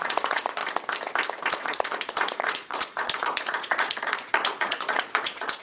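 Applause from a small audience: many hands clapping in a dense, steady patter that thins a little near the end.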